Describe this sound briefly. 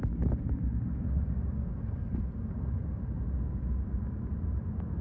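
Car's road and engine noise heard from inside the cabin while driving: a steady low rumble.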